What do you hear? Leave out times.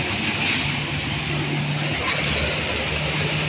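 Heavy rain hissing steadily on a wet, flooded paved street.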